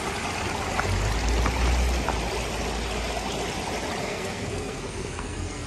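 Water trickling steadily in a courtyard fountain and its stone channel, with a brief low rumble about a second in.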